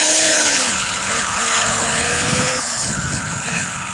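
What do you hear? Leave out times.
Traxxas T-Maxx RC monster truck's two-stroke nitro glow engine, revving up and down in a high, buzzing whine as the truck drives.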